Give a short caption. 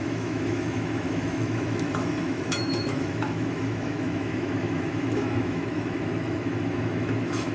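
Pani puri shells sizzling as they fry and puff up in hot oil in an aluminium kadai, over a steady low hum. A slotted steel spoon gives scattered clinks against the pan.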